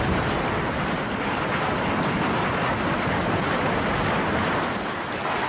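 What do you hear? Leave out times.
A power-plant building collapsing after explosive demolition.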